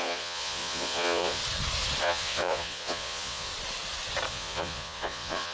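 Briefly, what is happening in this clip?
Seasoned meat frying and sizzling in an aluminium pot over a wood fire, stirred with a long metal spoon that scrapes and clicks against the pot.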